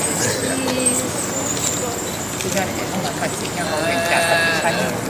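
Background crowd chatter: many indistinct voices talking at once, with one higher voice standing out for about a second around four seconds in.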